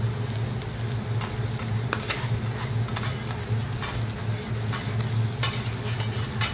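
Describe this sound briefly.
Food sizzling on a teppanyaki steel griddle, with frequent sharp clicks and scrapes of metal spatulas on the plate, over a steady low hum.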